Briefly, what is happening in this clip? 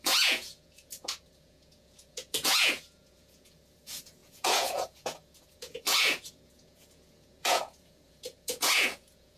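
Pneumatic impact wrench fired in short bursts, about a dozen at uneven intervals, breaking loose and running out the bolts on a backhoe loader's gearbox casing. A faint steady hum runs underneath.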